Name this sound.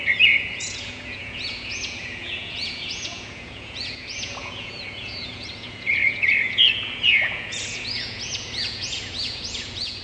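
bird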